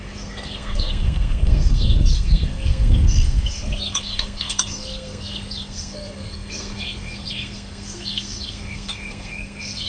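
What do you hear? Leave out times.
Small songbirds chirping and singing, many short calls all through.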